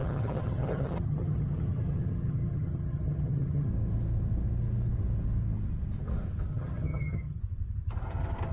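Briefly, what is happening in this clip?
Can-Am Defender HD7 side-by-side's single-cylinder engine running steadily under load as its steel plow blade pushes snow, the engine note rising and falling with throttle, with several short knocks from the plow and machine.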